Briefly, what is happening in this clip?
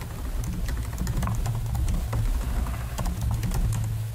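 Typing on a computer keyboard: a quiet, irregular run of keystroke clicks as text is entered.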